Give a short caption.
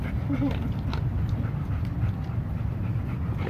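Husky panting at the fence.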